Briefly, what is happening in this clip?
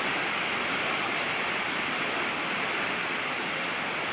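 A large waterfall pouring: a steady, loud rush of falling water heard from close by.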